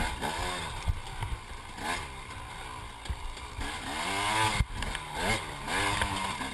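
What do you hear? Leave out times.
Dirt bike engine revving up and down as it is ridden over rough ground. Its pitch rises and falls again and again, with frequent knocks and rattles from the bike over bumps.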